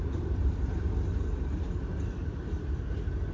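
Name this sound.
diesel locomotive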